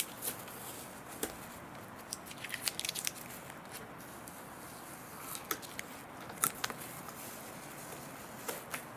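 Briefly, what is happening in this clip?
Masking tape being picked at and peeled off a molded carbon glider wing, crackling and tearing in short bursts with sharp clicks of handling in between.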